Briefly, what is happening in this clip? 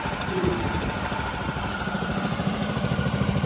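Small engine running steadily, driving a water pump that draws water out of the pond.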